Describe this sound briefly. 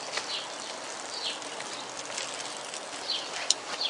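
A small bird chirping repeatedly, short high chirps over faint outdoor background noise.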